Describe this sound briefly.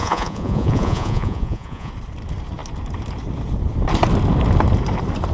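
Mountain bike ridden fast down a rocky dirt trail, heard from a camera on the rider: a heavy rush of wind on the microphone and tyres on dirt and stones, broken by frequent sharp knocks and rattles from the bike.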